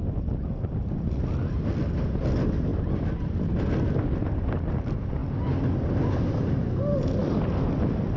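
Steady loud rush of churning water on a river rapids raft ride, with wind buffeting the microphone.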